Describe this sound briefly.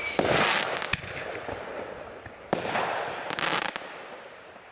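Multi-shot firework firing at night.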